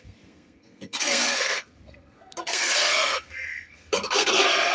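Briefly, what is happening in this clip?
Shovel blade scraping across a concrete floor while mixing a heap of cement-sand mortar.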